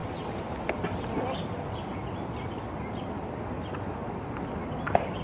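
Steady outdoor background hiss with faint scattered chirps, broken by two sharp clicks: one about a second in and a louder one near the end.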